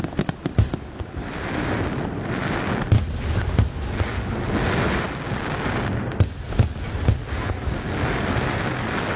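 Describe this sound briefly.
Aerial fireworks display: a rapid string of sharp shell bursts over a continuous noisy crackle.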